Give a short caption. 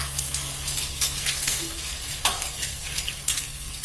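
Eggs frying in hot oil in a steel wok.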